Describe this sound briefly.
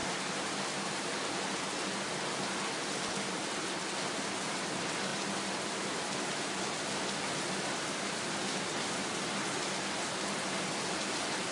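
Heavy rain pouring down steadily: a dense, even hiss that neither builds nor eases.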